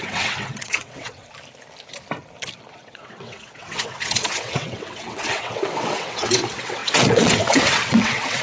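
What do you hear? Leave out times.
Squid sizzling in a hot aluminium pot as a liquid is poured in, an uneven hiss with scattered pops.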